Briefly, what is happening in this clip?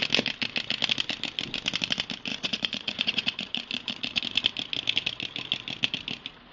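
Fidget spinner toy clicking as it spins.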